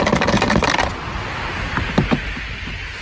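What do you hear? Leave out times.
Metal balloon whisk beating egg yolk and oil in a glass bowl, a fast run of ticks against the glass.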